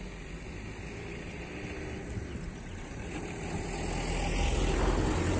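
A motor vehicle passing by on the road, its rumble building to a peak about four and a half seconds in and then easing off.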